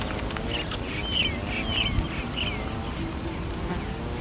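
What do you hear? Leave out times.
An insect buzzing close by, its pitch wavering as it flies.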